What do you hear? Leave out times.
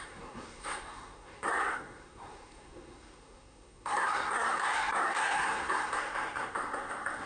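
Table tennis ball being hit back and forth in a rally.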